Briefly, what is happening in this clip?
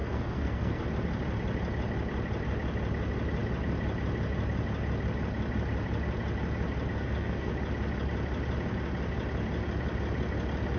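Tipper truck's diesel engine idling steadily.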